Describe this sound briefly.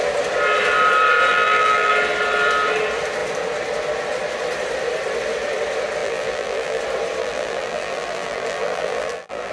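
O-gauge model trains running on three-rail metal track, a steady rumble of wheels and motors.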